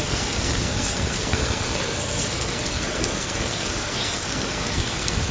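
Rain falling steadily: an even hiss with scattered drop ticks over a low rumble.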